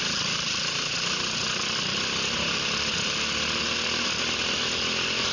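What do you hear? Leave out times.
Briggs & Stratton LO206 four-stroke single-cylinder kart engine running hard at race speed, heard on board. Its pitch rises and falls slowly with the throttle through the corners, under a steady rush of wind noise.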